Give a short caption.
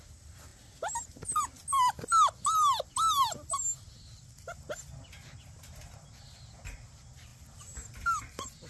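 Puppies whining.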